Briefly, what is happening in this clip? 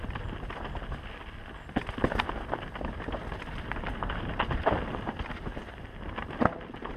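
Mountain bike riding fast down a dirt singletrack: a steady rumble of tyres and wind on the camera's microphone, with the bike rattling and sharp knocks as it hits rocks and roots.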